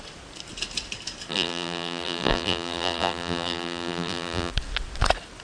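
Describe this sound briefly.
Gear being handled on a plastic sit-on-top kayak: light rustling.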